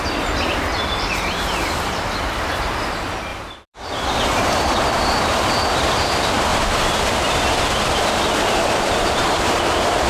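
Steady outdoor background noise, a rustling hiss like leaves in the wind, with a few faint high chirps. It drops out briefly about three and a half seconds in and comes back louder.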